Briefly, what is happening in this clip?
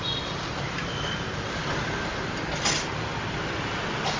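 Steady street traffic hum, with a few short, light clinks of utensils against crockery.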